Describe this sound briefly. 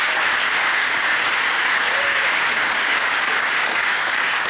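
Audience applauding steadily.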